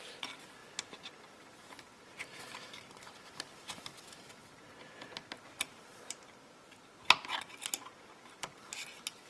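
Small clicks, taps and scrapes of a screwdriver and plastic parts being worked into a chainsaw's plastic housing, with a cluster of sharper clicks about seven seconds in.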